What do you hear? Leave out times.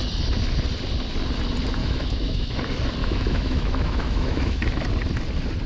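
Wind buffeting the action camera's microphone as a mountain bike rolls fast down dirt singletrack, with tyre rumble and small rattles from the bike over the rough ground.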